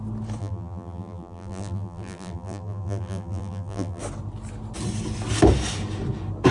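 Adidas Predator Accuracy turf boots being handled and set down on a cardboard shoebox: light rustles and taps, one loud knock about five and a half seconds in and a few smaller knocks about a second later, over a steady low hum.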